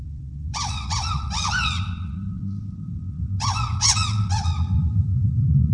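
Objects rubbed across a large tam-tam and picked up by a close microphone, giving quick groups of about four short squeaks that rise and fall in pitch. The groups come about a second in, at about three and a half seconds and near the end, over a low steady rumble.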